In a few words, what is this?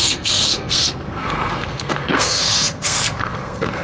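spray paint can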